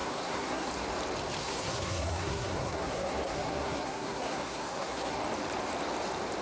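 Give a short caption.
Hot tap water running steadily into a sink as small stainless steel valve parts are rinsed under it.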